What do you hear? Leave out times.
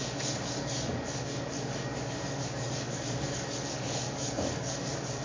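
Butcher's knife scraping and cutting along a side of pork in quick, even strokes.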